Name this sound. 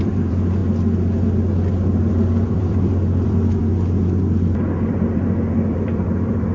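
engine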